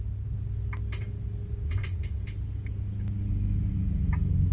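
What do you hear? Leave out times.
Autocross car's engine idling, heard inside its roll-caged cabin as a steady low rumble.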